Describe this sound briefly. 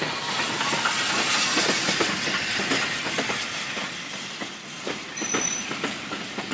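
Lancashire & Yorkshire Railway 0-6-0 saddle tank steam locomotive 51456 hauling a train of coaches past at close range, with steam hiss, exhaust beats and the rapid clickety-clack of wheels over the rail joints. The sound swells, dips briefly.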